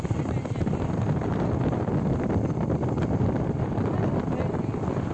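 Steady wind rush buffeting a phone's microphone on a moving motorcycle, with the motorcycle running underneath.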